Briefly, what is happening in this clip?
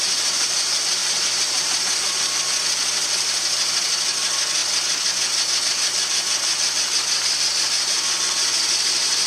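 Metal lathe turning a steel shaft with a carbide insert on a heavy cut: the steady hum of the motor and gears under a loud, even, high hiss from the cut.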